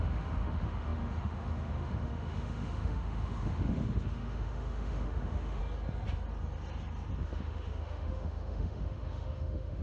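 BNSF diesel-electric locomotive pushing at the rear of an autorack freight train, its engine working under load on the climb with a steady low drone. The higher sounds fade over the last few seconds as it moves away.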